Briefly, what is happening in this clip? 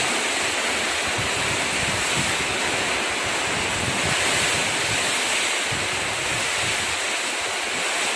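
Heavy tropical downpour: rain pouring steadily, with a continuous hiss of falling water.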